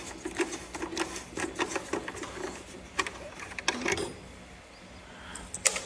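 Screwdriver backing a screw out of a garage door opener's plastic battery cover: a run of small, rapid clicks and scrapes for about five seconds, then a couple more clicks near the end.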